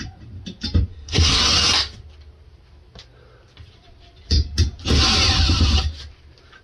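Cordless drill-driver running in two short bursts, about one and a half seconds in and again about five seconds in, backing out the screws that hold a ceiling fan's shroud. A few faint clicks come just before each burst.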